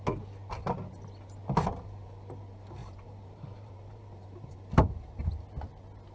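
Scattered knocks and clunks of fishing rods and gear against a fiberglass boat, the loudest about four and a half seconds in, over a steady low hum.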